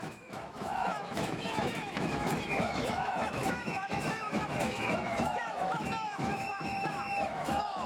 Soundscapes > Urban
Manifestation in Brussels / Nous allons défendre notre classe sociale
13 th of February 2025, Brussels : national manifestation / demonstration for public services and purchasing power 13 février 2025, Bruxelles : manifestation / grève nationale pour les services publics et le pouvoir d'achat Recorded with Microphone = Sanken CMS-50 (MS) decoded in STEREO Recorder = Sound Devices MixPre 3 I REF = 25_02_13_12_57
antifascist, brussels, strike